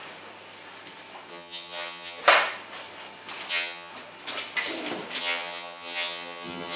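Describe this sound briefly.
Bear cubs scrabbling and clambering at a door and a fridge on a tiled floor: an irregular run of sharp knocks, scrapes and clatter.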